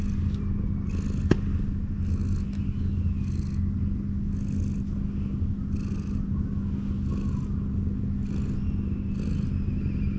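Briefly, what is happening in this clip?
Orange tabby cat purring steadily while being stroked.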